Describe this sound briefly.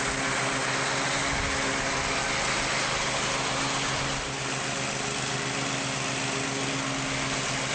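Zero-turn riding lawn mower engine running at a steady speed while the mower cuts grass.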